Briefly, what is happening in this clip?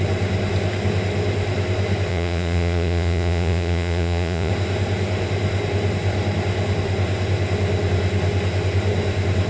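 Steady low hum with faint higher tones and a light hiss, unchanging throughout, with no other events.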